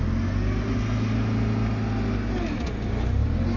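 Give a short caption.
2004 Toyota propane forklift's engine running, revving up and down a few times as the truck moves its load.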